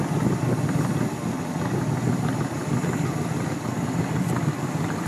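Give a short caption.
Boat motor running steadily at trolling speed, a low, even rumble.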